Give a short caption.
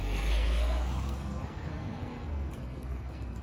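A motor vehicle passing on the street.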